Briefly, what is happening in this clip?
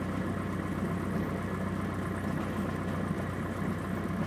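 Light aircraft's piston engine running steadily at low taxi power, heard inside the cockpit.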